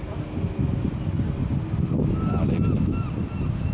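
Wind buffeting the microphone in irregular gusts, loudest around the middle, with four short high chirps just after halfway.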